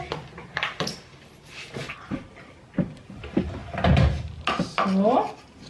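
Irregular plastic knocks and clatters from a front-loading washing machine being handled, its detergent drawer and door moved, with a heavier thump about four seconds in.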